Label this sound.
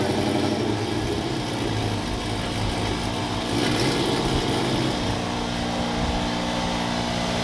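truck engine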